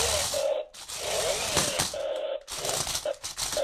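Toy RC stunt car's electric drive motors and gearboxes whirring and rattling as it drives over a laminate floor, the whine sweeping up and down with speed in short spurts that cut off abruptly.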